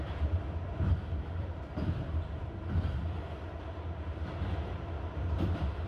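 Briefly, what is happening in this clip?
R68 subway car running through a tunnel: a steady low rumble.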